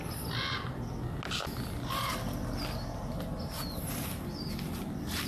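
Birds chirping in short, scattered calls over a steady background of outdoor noise, with a couple of short clicks a little after a second in.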